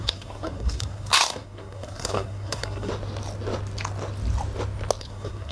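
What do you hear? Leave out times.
Close-miked chewing of two people eating rice and fish with their hands, full of irregular wet mouth clicks and smacks. A steady low hum runs underneath.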